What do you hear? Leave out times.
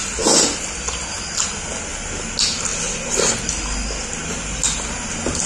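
A person chewing a mouthful of rice and fish curry eaten by hand, with lip smacks and irregular sharp wet clicks.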